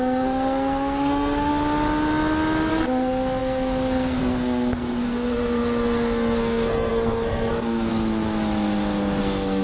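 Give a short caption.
Sport motorcycle engine pulling through the gears.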